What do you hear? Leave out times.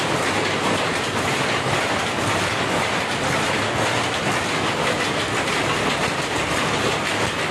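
Power loom with a jacquard head running at speed, making a loud, steady, rapid mechanical clatter as it weaves a saree.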